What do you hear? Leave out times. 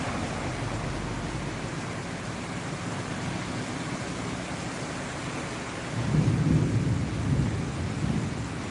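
Heavy rain falling steadily on the street and parked cars.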